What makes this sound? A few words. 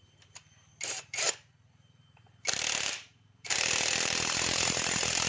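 impact wrench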